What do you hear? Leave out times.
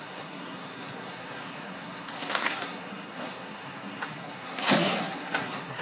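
Demolition excavators working: a steady engine hum with five sudden crashes and scrapes of rubble and masonry.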